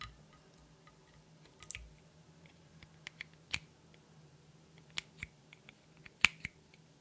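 Thin metal spatula scraping lip balm out of a small plastic holder and knocking against it and the glass dish: scattered, irregular sharp clicks and taps, the loudest about six and a half seconds in.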